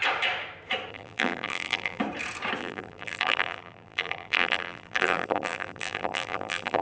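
Hand ratchet wrench clicking in quick runs of strokes, with short pauses between runs, as a bolt on a car's lower control arm is run in by hand.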